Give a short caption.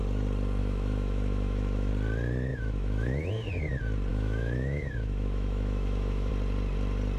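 2008 Yamaha FZ1's inline-four engine idling with a steady whine.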